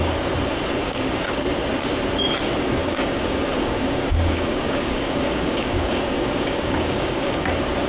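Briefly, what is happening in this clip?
A person eating close to the microphone: chewing, with scattered sharp clicks and smacks and a few soft thuds, over a steady faint hum.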